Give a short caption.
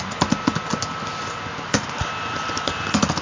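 Typing on a computer keyboard: irregular key clicks in short runs.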